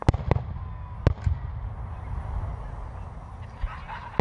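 Aerial fireworks shells bursting: two sharp bangs close together at the start, another about a second in, and one near the end, over a low rumble.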